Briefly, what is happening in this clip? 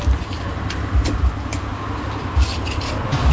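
A knife working a tilapia on a wooden chopping block: a handful of short, sharp scrapes and taps.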